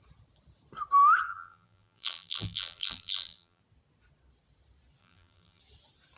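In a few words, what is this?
cricket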